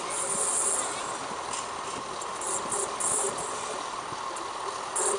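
Distant train, out of sight: steady rail noise with a faint steady tone, and short bursts of high hissing about half a second in, in the middle and near the end.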